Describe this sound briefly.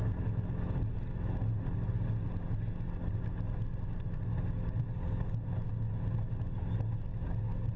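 Aluminium boat's engine running steadily under way: a constant engine hum with a heavy low rumble of wind and water against the hull.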